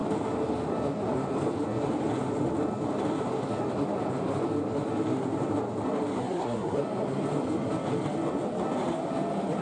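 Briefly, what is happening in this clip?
A commuter electric train passing close by over a level crossing: a steady, loud run of wheel and rail noise with clickety-clack over the rail joints.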